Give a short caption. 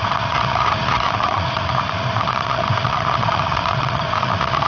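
Jeep Grand Cherokee running, picked up by a camera mounted low on its front bumper: steady engine, tyre and wind noise.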